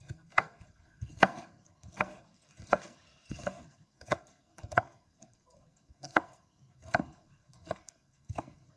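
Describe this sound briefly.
A knife chopping vegetables into small pieces.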